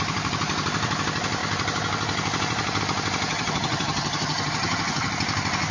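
25 HP diesel engine running steadily with an even, rapid pulsing beat as it drives a tubewell pump, with water gushing from the outlet pipe into a concrete tank. The sound cuts off abruptly near the end.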